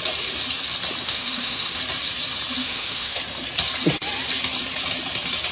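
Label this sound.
water tap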